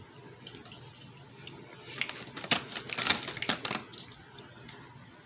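Clear plastic blister packaging being handled, crinkling and clicking in a burst between about two and four seconds in, with a few faint clicks before.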